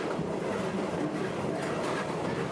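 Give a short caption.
Passenger train running, heard from inside a carriage with open windows: a steady rumble of wheels on track with frequent clicks and rattles.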